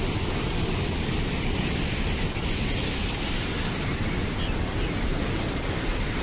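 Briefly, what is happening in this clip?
Steady rush of white water from a large waterfall cascading over rocks, close by, with some wind on the microphone.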